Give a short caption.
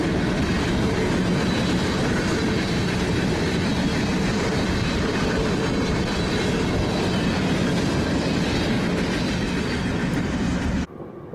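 Freight train cars rolling past, their steel wheels clacking over the rail joints with a faint high wheel squeal.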